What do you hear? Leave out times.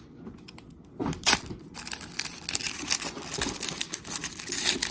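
Foil trading-card pack wrapper being torn open and crinkled by hand.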